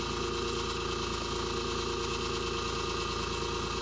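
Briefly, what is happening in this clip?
Airbrush spraying paint.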